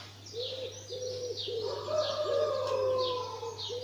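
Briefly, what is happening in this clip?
Dawn chorus: many small songbirds chirping and trilling without pause.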